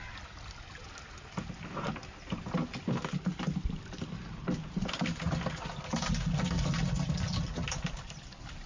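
A bamboo fish trap being emptied into a plastic jerry can: water and fish splashing in, with knocks against the hollow plastic. The heaviest splashing comes a little after the middle.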